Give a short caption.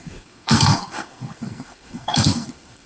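A handful of faint, short clicks and taps, scattered irregularly, with near silence between them.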